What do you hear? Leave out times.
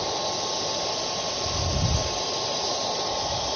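Hair dryer running steadily: an even rushing hiss of blown air with a faint steady whine from the motor. A few brief, dull low thumps are scattered through it.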